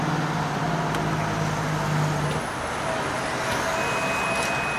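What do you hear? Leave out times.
Motor vehicle engine idling.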